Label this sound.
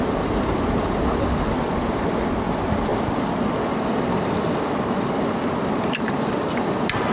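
lighter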